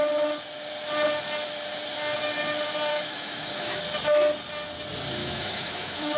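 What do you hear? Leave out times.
CNC router spindle whining as its carving bit cuts relief patterns into wood, over a constant hiss of cutting.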